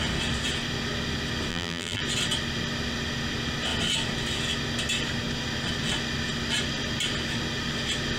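Metal spatula scraping and knocking against a cast iron loaf pan as a meatloaf is worked loose. There are several short, sharp scrapes and clicks a second or so apart, over a steady low hum.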